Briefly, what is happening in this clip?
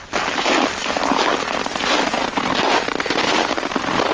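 Footsteps crunching in packed snow, in several stretches of walking with quieter pauses between them.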